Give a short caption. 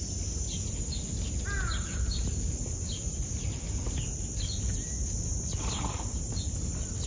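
Outdoor ambience: a steady, high insect drone.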